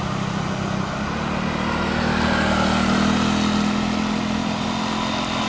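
Road vehicle engines: a motorcycle's steady engine hum growing a little louder in the middle as it approaches and passes close, over the lower running of a tour bus driving away.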